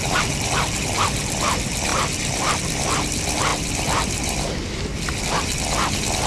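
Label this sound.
animal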